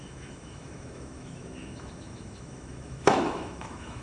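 Tennis ball being struck on the court: two sharp pops about a second apart near the end, over a quiet background.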